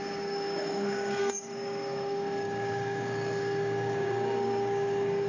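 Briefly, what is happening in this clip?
Multi-spindle CNC router running, its spindles holding a steady high whine while the bits cut into a wooden speaker board with a rasping chip noise.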